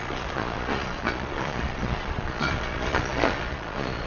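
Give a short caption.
Passenger train coach wheels rolling slowly over the track as the train departs a station: a steady rumble with irregular clicks and clacks as the wheels cross rail joints and points.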